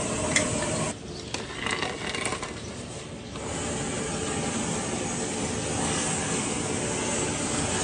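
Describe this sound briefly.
A steady low mechanical drone.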